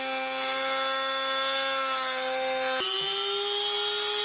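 Dremel-type rotary tool with a cutoff wheel cutting a black skid-plate sheet: a steady high motor whine whose pitch steps up about two and a half seconds in.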